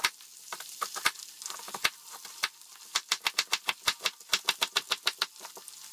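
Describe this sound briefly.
Kitchen knife slicing a carrot on a cutting board.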